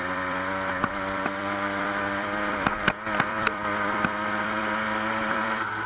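Engine of a petrol motorised bicycle running steadily while riding along. A few sharp clicks or knocks come about two and a half to four seconds in, and the engine note changes near the end.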